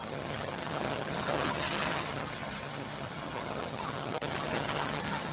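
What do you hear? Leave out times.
Choppy lake waves washing and splashing against shoreline rocks, with gusting wind rushing over the microphone; the sound surges a couple of times.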